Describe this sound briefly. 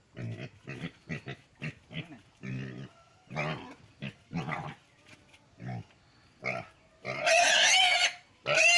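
A pig being held down grunts in short, repeated bursts.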